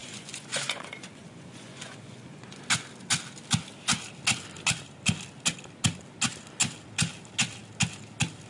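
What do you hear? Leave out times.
Stone pestle pounding dried tomato pieces in a stone mortar, grinding them to powder.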